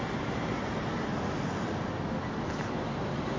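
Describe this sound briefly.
Steady outdoor town ambience: an even, constant rumble of background noise with no distinct events.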